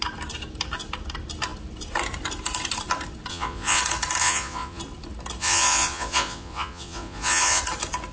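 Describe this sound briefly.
Brass carriage clock handled with gloved hands, with scattered small clicks and knocks from its case and glass door.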